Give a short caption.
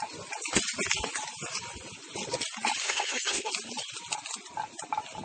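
Ferns and brush rustling, with scattered snaps and cracks of twigs, as someone moves through dense undergrowth.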